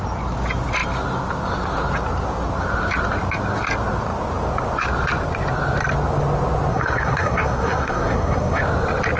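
Hard plastic pieces being handled: scattered sharp clicks and knocks, a dozen or so at uneven intervals, over a steady outdoor background.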